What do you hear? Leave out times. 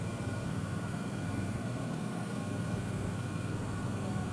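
Miele W1 WMF121WCS front-loading washing machine running its wash cycle, the drum turning with water in it over a steady motor hum.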